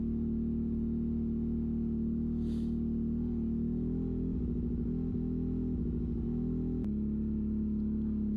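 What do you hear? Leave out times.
ATV engine running under load at a steady pitch.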